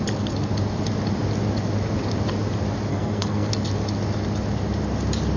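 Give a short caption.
Belgian Malinois puppies suckling at their mother's teats: many quick, irregular clicks and smacks over a steady hiss and low hum.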